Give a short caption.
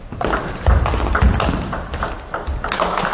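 Table tennis rally: the celluloid ball clicks sharply off the bats and table.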